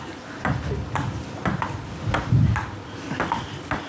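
Table tennis rally: the celluloid ball clicking off the bats and the table, about two hits a second in a steady back-and-forth.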